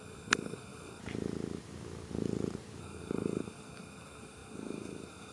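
Tabby cat purring while being stroked under the chin, the purr swelling and easing about once a second. There is a sharp click about half a second in.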